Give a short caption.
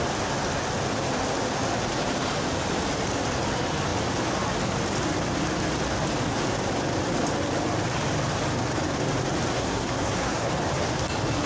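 Steady rain falling on the street and rooftops, an even hiss.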